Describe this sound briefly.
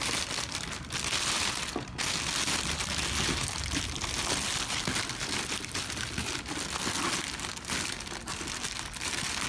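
Plastic courier bag crinkling and tearing in irregular bursts as it is cut open with a knife and pulled off a cardboard box.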